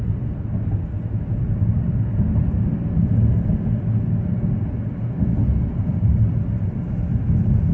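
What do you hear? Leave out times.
Kia Seltos pulling away from a stop and cruising, heard from inside the cabin.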